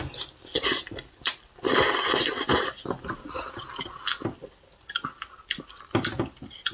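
A person chewing a mouthful of instant noodles, faint, with scattered small clicks and soft wet mouth sounds.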